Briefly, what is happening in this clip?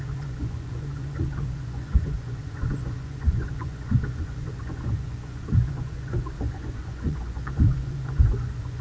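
Small waves slapping and knocking against a bass boat's hull as irregular low thumps.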